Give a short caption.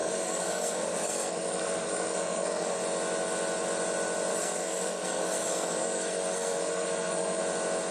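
Air compressor, of the 50-litre kind, running steadily without a break.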